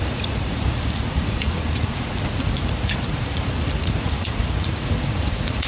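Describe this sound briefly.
Wood fire crackling in a fireplace: scattered small ticks and pops.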